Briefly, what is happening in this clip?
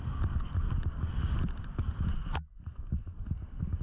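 Skiing fast through powder snow: wind buffeting the microphone with dense rumbling low thumps, over the hiss of skis through the snow.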